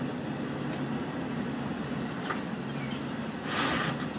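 Semi truck's diesel engine running steadily, heard from inside the cab, with a brief hiss near the end.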